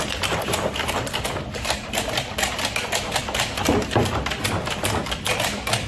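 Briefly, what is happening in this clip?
A gallon metal can of paint being shaken hard by hand, rattling in rapid clicks.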